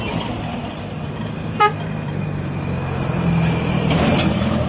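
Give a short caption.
Road traffic passing close by.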